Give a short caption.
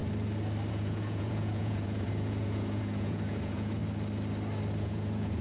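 A motorboat's engine running steadily while the boat is under way: a low, even hum with a steady hiss over it.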